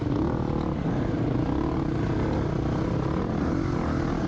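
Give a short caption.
Enduro dirt bike engine running continuously under a rider on a race lap, the revs rising and falling as the throttle opens and closes.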